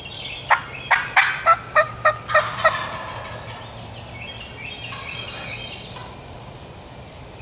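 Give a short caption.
Wild turkey tom gobbling over and over.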